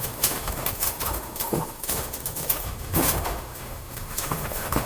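White wire-grid guinea pig cage panels clinking and knocking as they are handled and fitted together: an irregular string of sharp metallic clicks.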